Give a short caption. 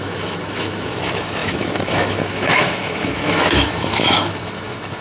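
Minced chicken sizzling faintly in a stainless steel pan as the last of its water cooks off, stirred with a spatula. A few sharp clicks and scrapes of the spatula against the pan stand out over the steady hiss.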